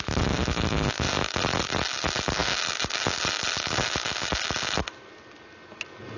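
MIG welding arc from a Multipro MIG 160A SC set to about 45 amps with CO2 shielding gas, running a bead on 1 mm galvanized steel ground to bright metal: a steady dense crackle with sharp spatter pops. The arc cuts off suddenly about five seconds in.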